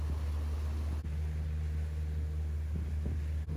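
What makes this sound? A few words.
boat engine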